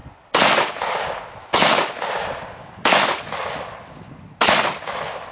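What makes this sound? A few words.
pistol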